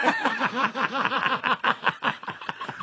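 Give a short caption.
A man laughing hard into a studio microphone: a voiced laugh.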